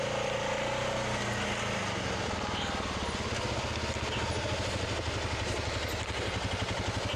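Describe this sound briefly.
A 2021 Honda Rubicon 520 ATV's single-cylinder engine running steadily under way, its pitch drifting a little as road speed changes.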